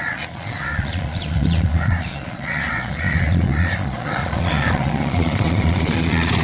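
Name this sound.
bird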